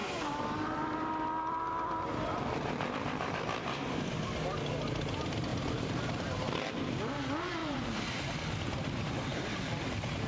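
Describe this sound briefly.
Sport motorcycle engine revved hard again and again for a burnout.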